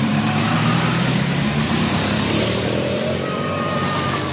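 Police motorcycle passing close on a wet road, its engine note dropping as it moves away, over a steady hiss of tyres on the wet surface.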